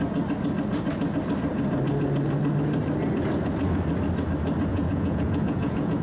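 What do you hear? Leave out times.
Vintage wooden streetcar heard from inside while it runs, a steady rumble and rattle of the car body, wheels and motors on the rails.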